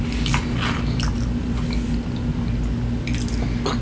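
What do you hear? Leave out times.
Close-miked chewing of chicken fettuccine alfredo and garlic bread, with scattered wet mouth clicks over a steady low hum.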